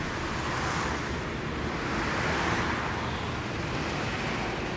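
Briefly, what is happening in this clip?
Road traffic noise.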